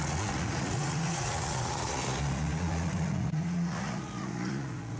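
Race-tuned tractor engines, one of them a Ford tractor fitted with a V6, running hard, the pitch climbing and falling as they rev. A little over halfway through, the revving settles into a steadier run.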